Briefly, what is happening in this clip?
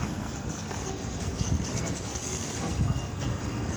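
CSX rack-sided wood cars rolling through a grade crossing: a steady low rumble of steel wheels on rail, with an occasional clack at the joints.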